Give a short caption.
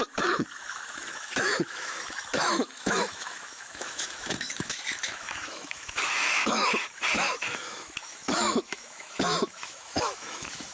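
A man drinking water straight from a freshly cut liana vine held upright.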